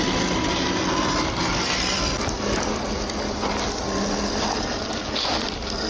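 Axial SCX10 III 1/10-scale RC crawler driving over dirt and dry leaves: a faint steady electric-motor and gear whine drifting slightly in pitch, with tyres crackling over the ground and one sharper crackle near the end.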